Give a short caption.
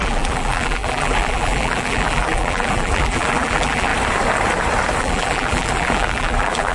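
Mountain bike ridden along a gravel trail: a steady rush of wind on the microphone and tyre noise, with frequent small clicks and rattles from the stones and the bike.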